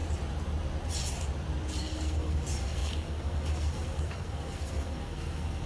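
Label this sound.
razor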